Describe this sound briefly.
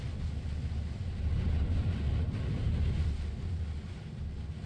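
Truck cab interior while driving on a wet road in heavy rain: a steady low engine and road drone with the hiss of tyres and rain on the windscreen.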